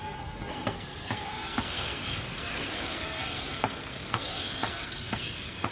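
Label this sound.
ticking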